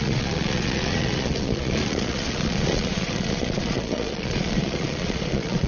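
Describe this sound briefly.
Steady street-traffic noise of passing vehicles' engines.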